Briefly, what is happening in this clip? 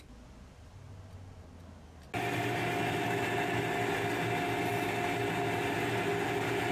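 A few light hammer taps on the steel upper shock mount.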